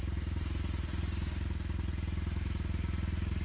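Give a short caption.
BMW R1200GS Adventure's boxer-twin engine idling steadily through its stock exhaust.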